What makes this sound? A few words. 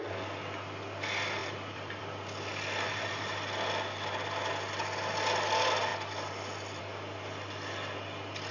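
wood lathe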